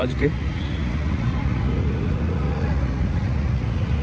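Phone ringback tone from a smartphone on loudspeaker: a low double ring, two short beeps about two seconds in, as the outgoing call rings unanswered. Steady road-traffic rumble underneath.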